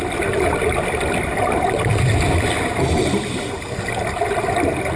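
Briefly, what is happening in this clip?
Muffled underwater sound through a camera housing.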